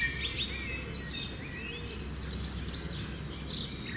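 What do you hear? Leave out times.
Several songbirds chirping and singing, with quick trilled series and short whistled calls overlapping throughout, over a low steady outdoor rumble.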